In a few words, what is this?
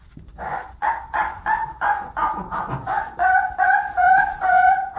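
puppy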